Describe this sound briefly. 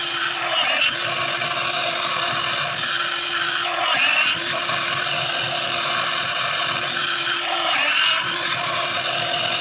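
Small bench drill press motor starts suddenly and runs with a steady whine.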